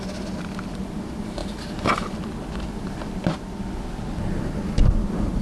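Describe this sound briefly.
A plastic cup being tapped and knocked to shake calcium-dusted fruit flies into a frog vivarium: a couple of sharp taps.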